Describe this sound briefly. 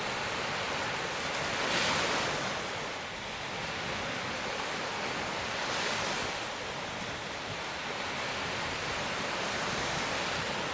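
Small Baltic Sea waves breaking on a sandy beach.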